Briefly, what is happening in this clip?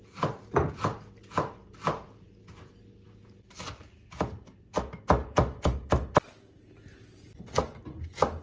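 A small electric food chopper runs steadily while mincing meat in its glass bowl.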